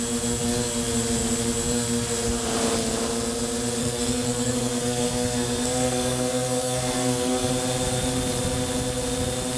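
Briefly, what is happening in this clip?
Quadcopter's four Multistar 2213-980 brushless motors spinning 9047 Gemfan props in flight: a steady buzzing hum with rushing wind, heard from on board. The pitch stays nearly level.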